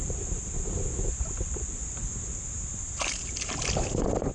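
Water sloshing around a kayak, with wind rumble on the microphone and a steady high insect drone. About three seconds in there is a splash, followed by a cluster of loud knocks and splashes, the loudest part.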